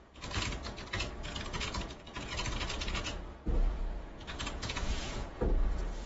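Typing on a computer keyboard, a quick run of key clicks, followed by two dull low thumps about three and five seconds in.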